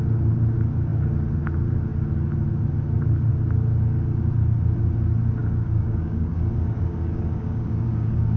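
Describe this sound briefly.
Steady low rumbling drone built of several held low tones, with a couple of faint clicks.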